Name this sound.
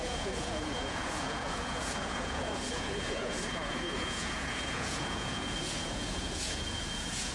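locomotive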